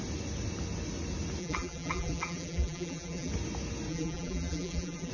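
Steady background hum and hiss of room tone, with three faint light clicks in quick succession about one and a half seconds in.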